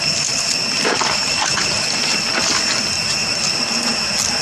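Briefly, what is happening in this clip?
Outdoor ambience with a steady high-pitched drone.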